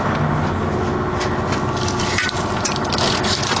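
Steady machinery noise with a faint hum, with a few light clicks and knocks in the second half.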